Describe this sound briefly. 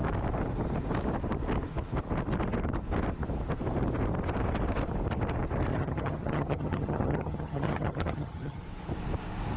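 Wind buffeting the microphone over vehicle road noise.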